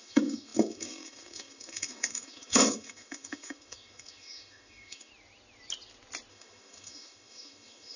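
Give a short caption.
Scattered quiet clicks, taps and small knocks of a plastic squeeze bottle being handled and squeezed over a gravel-covered board.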